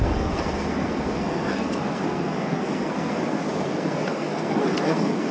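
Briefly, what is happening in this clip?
Steady rush of river water pouring over a weir.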